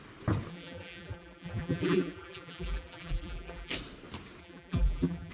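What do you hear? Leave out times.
Aikido practice on padded mats: bodies thudding onto the mat as partners are thrown and fall, with bare feet stepping and gi cloth rustling in between.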